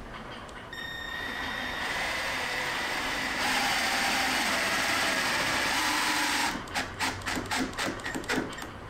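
Power drill driving a screw into a plywood panel: the motor whirs steadily for several seconds, gets louder twice, and cuts off suddenly, followed by a run of short bursts.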